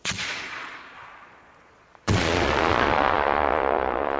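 A sharp bang about a quarter second in, then a little over two seconds in the very loud blast of a 500 g cipolla, a handmade flash-powder ground salute. The blast's rumbling echo goes on long after the bang.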